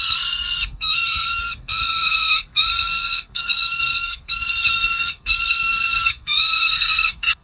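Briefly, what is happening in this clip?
A juvenile peregrine falcon calls over and over.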